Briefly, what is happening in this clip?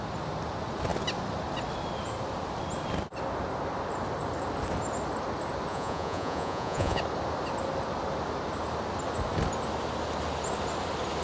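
Short, high chirps and calls of small songbirds now and then, over a steady wash of outdoor noise, with a few brief sharp knocks.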